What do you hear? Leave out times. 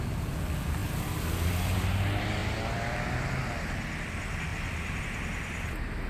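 Road traffic on a wet road.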